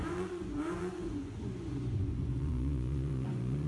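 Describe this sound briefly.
Kawasaki ZX-25R's 250 cc inline-four running loud through a Yoshimura R-77 slip-on exhaust.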